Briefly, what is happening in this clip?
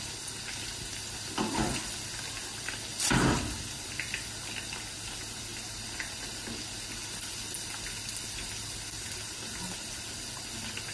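Chicken pieces frying in hot oil in a non-stick frying pan: a steady sizzle full of small crackles.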